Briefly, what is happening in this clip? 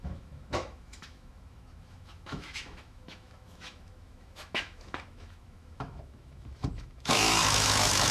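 A few scattered knocks and clunks from the rear seat being worked loose.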